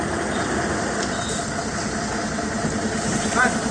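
Heavily loaded Ashok Leyland log truck's diesel engine running steadily as the truck creeps around a hairpin bend.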